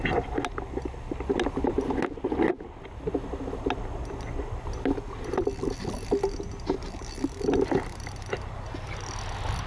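Water splashing and a string of sharp, irregular knocks as a landing net is dipped and worked in the water alongside a fishing boat, over a low steady rumble. The knocks are thickest in the first half.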